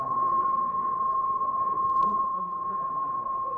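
Acoustic feedback from the hall's microphone and PA system: a loud, steady, high-pitched howl held at one pitch, with faint talk beneath it.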